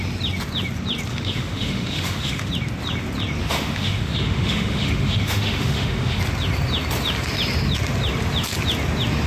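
A bird repeating a short, high chirp that falls in pitch, about three times a second without a break, over a steady low rumble, with a few sharp clicks.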